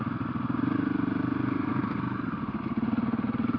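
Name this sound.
motorcycle engine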